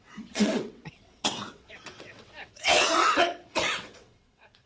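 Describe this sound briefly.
A man coughing hard in repeated fits, with spluttering and throat clearing.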